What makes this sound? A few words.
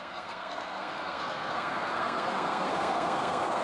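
train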